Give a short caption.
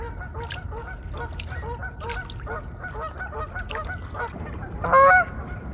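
Canada geese honking: a quick, steady run of faint honks from several birds.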